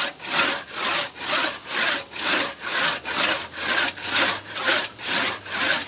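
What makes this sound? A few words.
crosscut saw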